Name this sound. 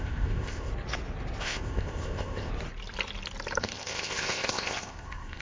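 water splashing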